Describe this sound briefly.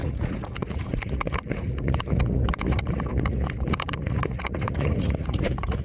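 Running footsteps on a dry dirt and stony trail, quick uneven strikes of shoes on the ground during a fast descent, over a low rumble of wind and handling noise from a camera carried by the runner.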